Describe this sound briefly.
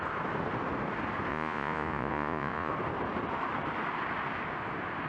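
Steady rushing wind noise on a bike-mounted camera's microphone while cycling, mixed with the road noise of cars passing close by.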